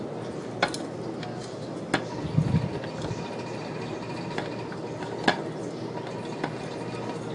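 Irregular sharp clicks and taps, a second or more apart, of a small turtle's claws and shell on the hard plastic of a hamster wheel as it walks inside it, over a steady low hiss. A soft low thump comes about two and a half seconds in.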